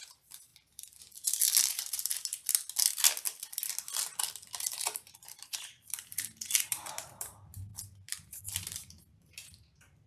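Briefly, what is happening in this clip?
Foil Yu-Gi-Oh booster pack wrapper being torn open and crinkled.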